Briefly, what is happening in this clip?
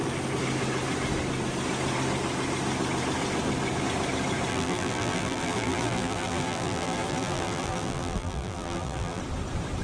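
White 160AX 386 cubic-inch six-cylinder gasoline engine of an M2A1 halftrack running steadily, newly rebuilt and in its run-in.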